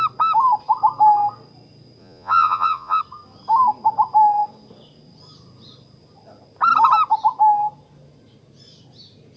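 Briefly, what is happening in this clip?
Zebra dove (perkutut) cooing.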